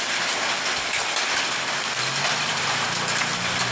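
Steady rain hiss. A single sharp click comes about one and a half seconds in, and a low steady hum joins about halfway through.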